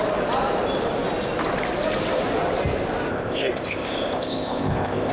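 Fencing hall ambience: background voices in a large room, with scattered clicks and knocks and one low thump about three seconds in.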